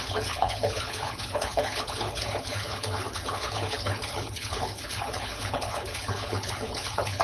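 Water running steadily from a bathroom faucet into a sink, the stream splashing and breaking up as a cat paws at it. The sound cuts off abruptly shortly before the end.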